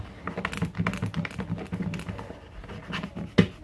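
Kneaded eraser rubbed and pressed against sketchbook paper: faint, irregular scratching and small ticks, with one sharper click near the end.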